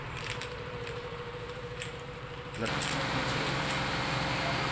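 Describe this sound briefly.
Washing machine drain pump, out of the machine and wired up for a test, running with a steady hum and scattered light clicks.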